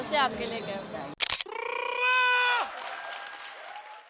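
Brief talking, then a sharp click about one and a half seconds in, followed by one held, steady-pitched tone with even overtones that lasts under a second and fades away.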